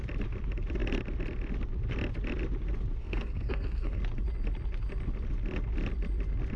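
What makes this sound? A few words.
footsteps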